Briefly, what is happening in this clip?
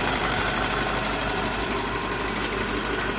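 Toyota Soluna's four-cylinder petrol engine idling steadily and evenly. It runs smoothly on all cylinders now that a dead number-2 spark plug wire has been replaced, with no misfire.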